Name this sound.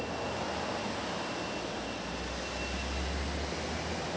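road traffic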